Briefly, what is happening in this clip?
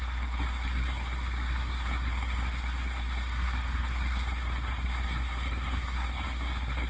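Yak-52's nine-cylinder M-14P radial engine and propeller running steadily in flight, heard from inside the closed cockpit: a constant deep drone with a hiss over it and no change in power.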